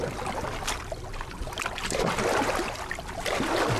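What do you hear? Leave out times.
Shallow seawater sloshing and trickling, with many small scattered clicks and pops.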